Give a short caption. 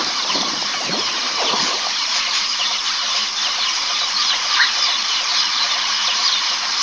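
Dense, steady chorus of insects.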